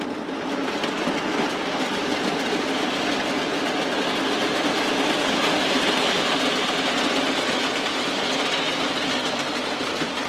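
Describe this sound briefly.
OO gauge model trains running on the layout's track: a steady whirr and rattle of a locomotive's motor and the coach wheels over the rails.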